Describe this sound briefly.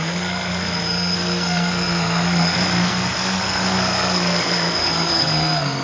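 Pro stock pulling tractor's turbocharged diesel engine running at full throttle under load as it drags the weight sled.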